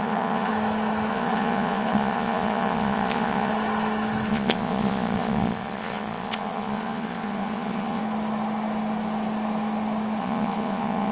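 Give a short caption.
Welder being powered up: a few clicks.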